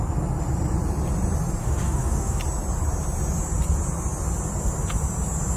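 Wind rumbling on the microphone under a steady, high-pitched insect chorus, with a few faint clicks.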